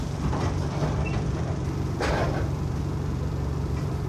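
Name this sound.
bus engine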